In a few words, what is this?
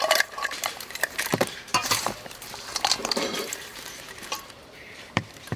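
spoon and bowl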